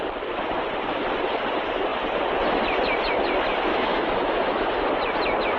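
Steady rushing of river water. Two quick runs of high, falling chirps come about two and a half seconds in and again near the end.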